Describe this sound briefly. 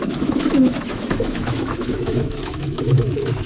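Domestic pigeons cooing in a loft.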